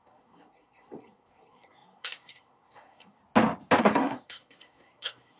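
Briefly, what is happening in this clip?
Metal screwdrivers clinking and rattling together as they are carried and sorted in the hands.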